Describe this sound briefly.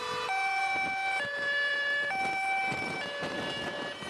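Several emergency-vehicle two-tone sirens sounding at once, each alternating between a high and a low note at its own pitch and pace. They play over the rumble of the moving vehicle the sound is heard from.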